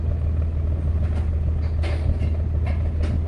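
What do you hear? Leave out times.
A boat's engine running steadily with a constant low hum.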